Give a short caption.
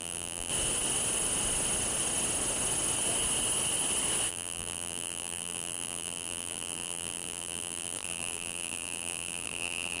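Crickets and other insects calling steadily in an evening chorus, a high, even drone.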